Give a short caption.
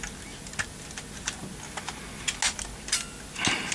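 Small plastic clicks and taps from a partly dismantled Canon UC-X10 camcorder being handled and prised at by hand, scattered and irregular.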